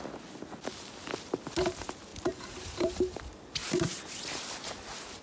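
Footsteps in snow, with a handful of sharp crunches about one and a half to three and a half seconds in.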